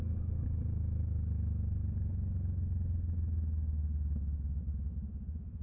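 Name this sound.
motorcycle engine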